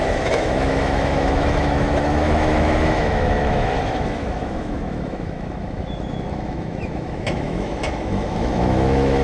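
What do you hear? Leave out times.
Stock Peugeot 103 SP moped's 49 cc two-stroke single-cylinder engine running under way, its pitch rising and falling with the throttle.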